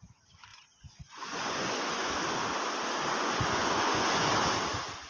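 Small sea wave washing up the sand and drawing back: a hiss that swells about a second in, peaks, and fades away near the end. Low wind rumbles on the microphone run underneath.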